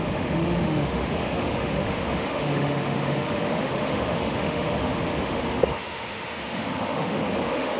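Steady rush of a fast-flowing, swollen muddy river. A single sharp click about five and a half seconds in, after which the noise dips briefly for about a second.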